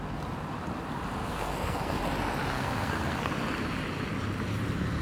Soundscapes > Urban
Audio of car passing by. Location is Tampere, Hervanta. Recorded in winter 2025. No snow, wet roads, not windy. Recorded with iPhone 13 mini, using in-built voice memo app.
car, vehicle